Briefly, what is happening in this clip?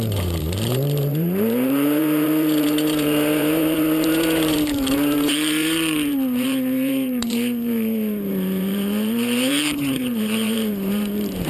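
Mitsubishi Magna V6 engine at racing revs, its note climbing and dropping again and again as the driver accelerates, lifts and changes gear.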